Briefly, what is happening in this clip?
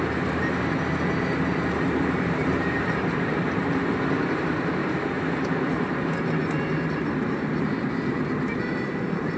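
Engine and road noise heard from inside a Ford's cabin while cruising at a steady speed, an even rumble with a faint engine hum.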